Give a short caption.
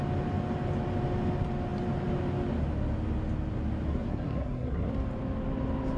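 Volvo B7TL double-decker bus heard from inside while it drives: a loud, hoover-like cooling-fan whine over the engine and road rumble. The whine steps down and up in pitch several times.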